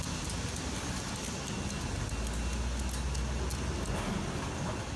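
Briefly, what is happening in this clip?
Bus running, heard from on board.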